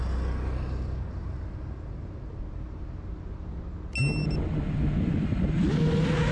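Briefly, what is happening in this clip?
Low steady rumble of outdoor ambience.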